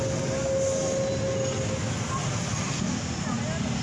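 Steady road-vehicle and traffic noise, a continuous low rumble with a thin steady whine that fades out about halfway through.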